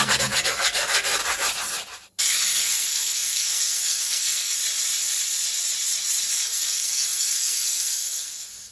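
A stiff brush scrubs a white shoe sole in quick rhythmic strokes. After a short break, a handheld steam cleaner hisses steadily as its nozzle is run over the sole, fading out near the end.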